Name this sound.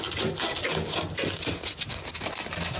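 sand cloth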